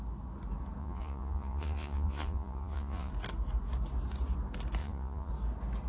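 Trading cards and their foil pack being handled: a run of short, scratchy clicks and rustles, busiest in the middle, over a low steady hum.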